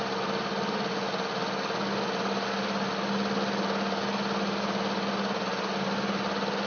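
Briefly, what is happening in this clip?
Hidea HDF6HS four-stroke 6 hp outboard motor running steadily at an even pitch, its fuel supply cut off so that it burns the petrol left in the carburettor before storage.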